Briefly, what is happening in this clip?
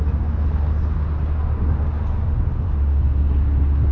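Triumph Daytona 675R's 675 cc inline-three engine idling steadily.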